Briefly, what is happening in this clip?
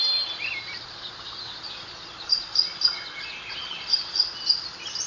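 Many birds calling over one another in short sliding calls.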